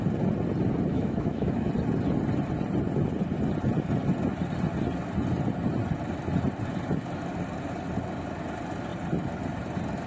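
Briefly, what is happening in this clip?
New Holland combine harvester running steadily with its unloading auger engaged, discharging threshed rice grain into a truck: a dense, continuous machine noise.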